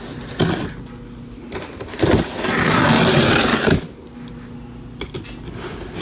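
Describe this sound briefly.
Box cutter slicing through the packing tape on a cardboard box.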